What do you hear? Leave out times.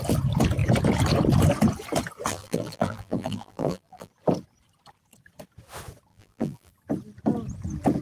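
Kayak paddle strokes in the water, splashing and dripping, with uneven low rumble from handling and wind on the microphone.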